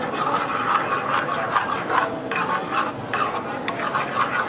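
A metal spoon scraping and stirring against the bottom of a metal skillet of onions in reducing white wine, in a quick rhythm of about three strokes a second.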